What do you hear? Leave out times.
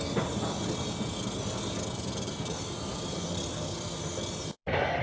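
Industrial twin-shaft shredder running with a loud, steady grinding hiss as it chews material and shredded fragments pour out.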